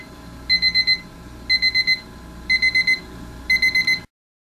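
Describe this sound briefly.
Westclox 47309 quartz alarm clock's ascending-tone alarm beeping.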